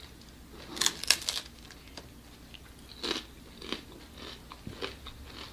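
Crunching as someone bites into and chews crispy fried food: a quick cluster of loud crunches about half a second in, then a few single crunches spread through the rest.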